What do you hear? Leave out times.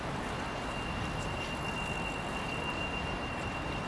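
Freight train rolling past well below, a steady low rumble.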